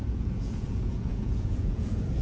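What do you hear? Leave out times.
Steady low road rumble inside a moving car's cabin, from the tyres and engine as the car drives over an unpaved dirt road.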